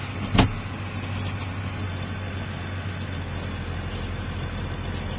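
New Holland TS115A tractor running steadily under load, powering a New Holland 790 forage harvester chopping corn silage, heard from inside the tractor cab. A single sharp knock stands out about half a second in, and a few clicks come near the end.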